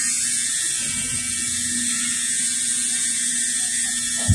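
Electric tattoo machine running steadily with a high-pitched whir and a faint low hum underneath as the needle works ink into the skin.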